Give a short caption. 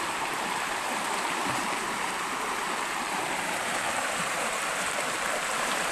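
Stream water rushing and splashing steadily over smooth rock in a shallow white-water chute.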